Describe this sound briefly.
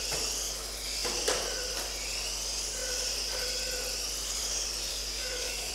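Several radio-controlled racing cars lapping a carpet oval, their motors making a wavering high whine as they pass.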